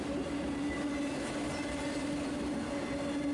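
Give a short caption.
Loaded autorack freight cars rolling steadily past at close range: continuous wheel-and-rail rumble and clatter with a steady droning tone underneath, unbroken and even in level throughout.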